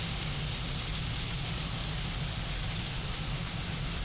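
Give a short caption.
Car cabin noise while driving on a wet road in rain: a steady hiss of tyres on wet asphalt and rain on the windscreen over a low engine and road rumble.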